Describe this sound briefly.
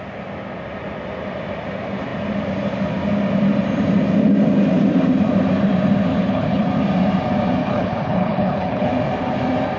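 Passenger train running past along the line.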